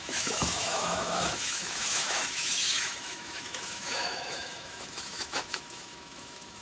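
Fabric rustling from a quilted nylon jacket as a man sits down and settles, loudest over the first few seconds, then softer rustles and a few small knocks.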